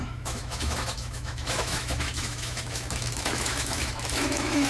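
Clear plastic bag holding Gunpla model-kit runners crinkling and rustling as it is handled, with small clicks and rubs of plastic.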